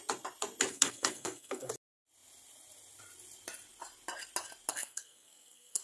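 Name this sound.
spoon stirring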